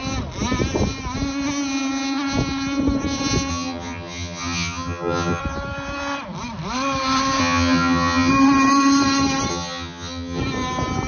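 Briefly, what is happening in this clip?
RC speedboat's motor running at high speed. Its pitch rises and falls with the throttle, and it swells louder and fades several times as the boat makes its runs.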